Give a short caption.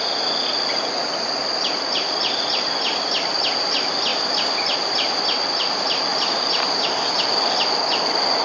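Insects calling.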